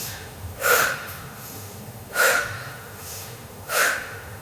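A woman breathing out hard three times, about a second and a half apart, the effort breaths of squats.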